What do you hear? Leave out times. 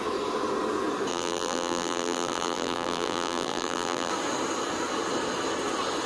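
Gas blowtorch burning with a steady hiss under a pan of melting lead.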